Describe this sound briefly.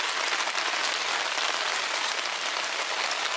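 Heavy rain falling steadily, with a few short crackles from the wood fire.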